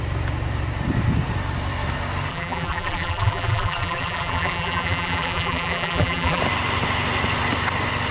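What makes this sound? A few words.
car engine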